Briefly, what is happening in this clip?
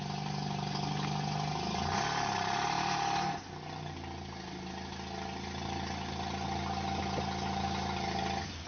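1981 Mazda RX-7 GSL's 12A rotary engine idling steadily through straight headers and a dual-inlet exhaust muffler.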